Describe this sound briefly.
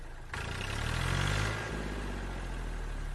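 Tractor engine running with a steady, rapid low chugging.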